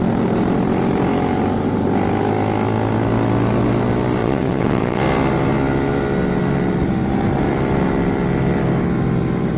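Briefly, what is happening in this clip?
Suzuki GSX single-cylinder motorcycle engine running through a Pro Liner short aftermarket exhaust while riding, the note climbing and dropping several times as the throttle is opened and closed. The exhaust is loud and aggressive but not well muffled.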